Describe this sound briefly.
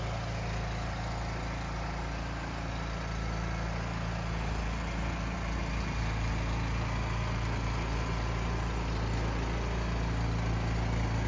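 Honda GX390 single-cylinder four-stroke gas engine on a water sprayer skid, running steadily.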